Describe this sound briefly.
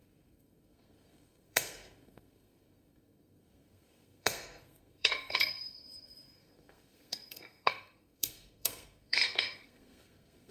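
Hammer blows on a half-ball punch, driving pockets about three-quarters deep into a hot steel leaf on the anvil so the leaf's edge bulges around each one. Each strike rings metallically.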